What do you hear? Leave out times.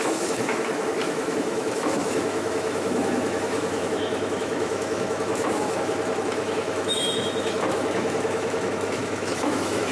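Heidirose HD-D01 DVD dissection machine running with a steady motor hum.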